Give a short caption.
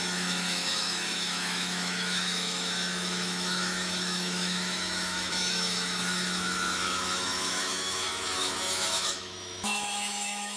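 A table-mounted slotting cutter spinning and cutting a groove along the edge of an oak board, a steady machine hum under the noise of the cutting.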